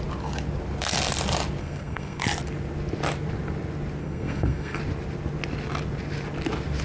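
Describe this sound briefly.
Mouth noises of eating a crispy deep-fried dim sum roll.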